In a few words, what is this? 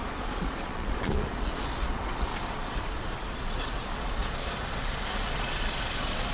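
car door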